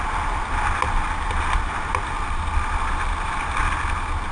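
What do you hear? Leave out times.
Mountain bike rolling over a gravel path, heard close up: a steady rush of tyre and riding noise with a low rumble and a few sharp clicks from the bike.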